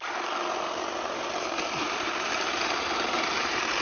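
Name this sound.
hedge trimmer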